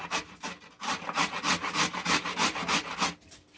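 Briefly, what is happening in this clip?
A carrot grated on the coarse side of a stainless steel box grater.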